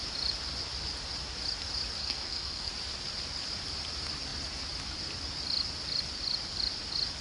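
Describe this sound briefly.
Crickets trilling steadily in a high, even drone.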